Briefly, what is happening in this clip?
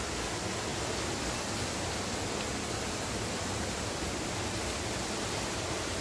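Waterfall and cascading stream water rushing steadily, with no change in level.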